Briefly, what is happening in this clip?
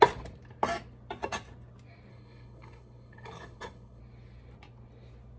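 Chef's knife chopping jalapeño on a wooden cutting board.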